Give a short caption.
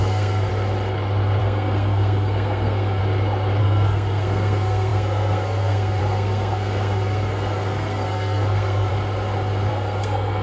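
Metal lathe running with its chuck spinning, a steady low hum throughout. A hiss comes and goes several times as the tool takes light finishing cuts on the metal workpiece.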